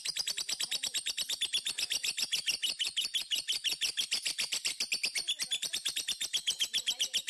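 Lovebird giving a long 'ngekek' chatter: a loud, rapid run of sharp high notes at about ten a second, stopping near the end.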